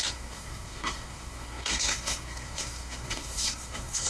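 Cardstock and small crafting tools being handled and set down on a desk: a handful of short rustles and light knocks, the loudest about two seconds in.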